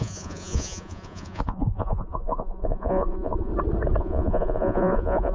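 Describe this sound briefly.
Heard underwater.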